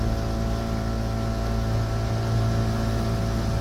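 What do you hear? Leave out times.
Small motorboat's engine running at a steady speed while under way, with a steady rush of wind over the boat.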